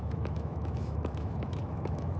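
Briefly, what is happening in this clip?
Footfalls of people doing high knees: quick, repeated foot strikes on the ground, heard as a string of short taps over a steady low background.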